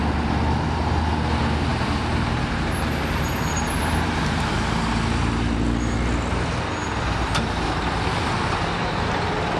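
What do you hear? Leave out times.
Heavy truck engine running steadily as it tows a loaded low-loader trailer past, over general street traffic noise.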